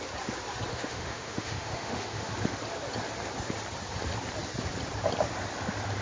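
Footsteps of a person walking on a park path, a soft step about every half second, over a low wind rumble on the microphone.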